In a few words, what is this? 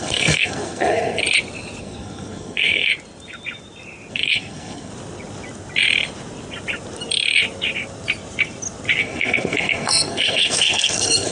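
bird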